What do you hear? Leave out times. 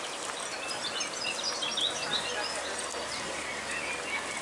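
Small birds chirping and twittering over steady outdoor background noise.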